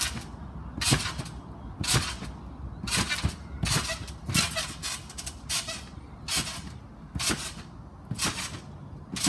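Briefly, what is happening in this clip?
A child bouncing on a garden trampoline.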